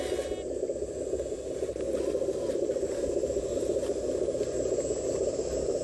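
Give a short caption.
Electric motor and gear drive of a radio-controlled truck, running steadily as it crawls along loaded.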